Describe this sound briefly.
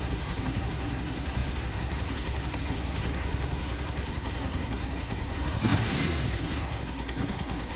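Yamaha TDM900's 897 cc parallel-twin engine idling just after starting, with the exhaust note heard.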